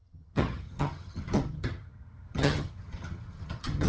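About six sharp knocks and clunks, irregularly spaced, from the metal body and doors of an empty cargo van being handled, over a steady low rumble.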